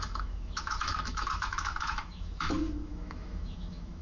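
Typing on a computer keyboard: a quick run of keystrokes for about two seconds, then one louder keystroke a little later.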